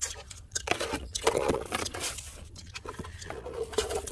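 Plastic shampoo and conditioner bottles being picked up and handled: a string of faint irregular clicks, taps and rustles.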